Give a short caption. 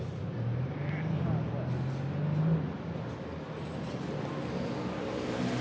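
Motor traffic passing on a city street.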